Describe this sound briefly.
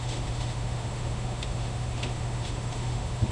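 A few faint clicks and a brief rustle from hands handling small die-cut paper pieces and a bottle of craft glue, over a steady low hum.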